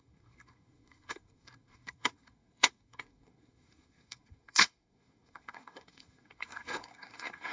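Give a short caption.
Sharp metallic clicks and clacks of a Catamount Fury II 12-gauge semi-auto shotgun being handled and readied to fire, about five of them.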